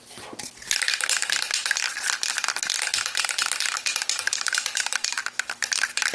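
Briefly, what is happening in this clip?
Aerosol cans from a dye penetrant crack-testing kit.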